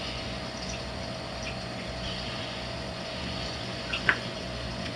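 A steady low hum with a faint hiss under it, and two short, sharp clicks near the end.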